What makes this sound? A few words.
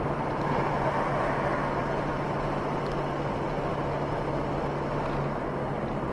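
car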